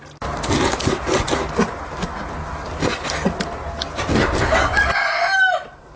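A rooster crowing once, one drawn-out call in the second half, over scattered knocks and clatter from work at the table.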